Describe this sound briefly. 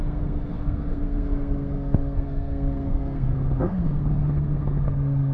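A 2024 Triumph Street Triple RS's 765 cc inline-three runs through a Zard titanium exhaust under way, with several gear changes that each make a sudden step in pitch. A long steady stretch in gear slowly climbs in pitch.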